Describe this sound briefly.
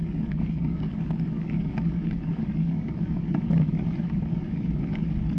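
Steady, loud riding noise from a camera mounted on a mountain bike's handlebars rolling over a gravel track: a low rumble of tyre and frame vibration mixed with wind buffeting on the microphone, with a few faint knocks from the bumps.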